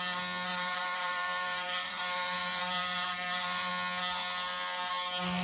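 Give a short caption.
Wahl electric hair clipper buzzing steadily as it trims the hair along the back of a neck.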